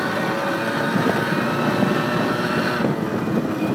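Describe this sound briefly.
Two-stroke single-cylinder engine of a Suzuki LT80 youth quad revving up and down while it is ridden, heard from on board.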